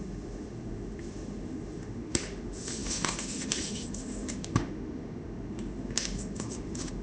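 Plastic vacuum food bag crinkling and crackling as it is flexed and opened in the hands, in scattered bursts, most of them about two and a half to three and a half seconds in and again near the end, over a steady low hum.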